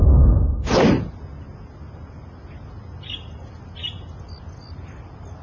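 A golf club swung on a tee shot: a rush of noise builds to a sharp swish and strike about half a second in, on a shot the golfer then calls a flub. After it, faint outdoor background with two short bird chirps.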